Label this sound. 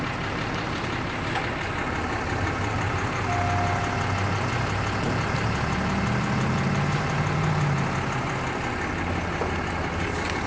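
car engine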